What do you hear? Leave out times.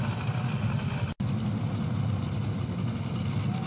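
Top Fuel dragsters' supercharged nitromethane V8 engines running at the starting line.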